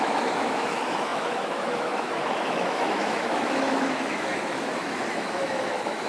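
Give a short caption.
Passing road traffic on a city street.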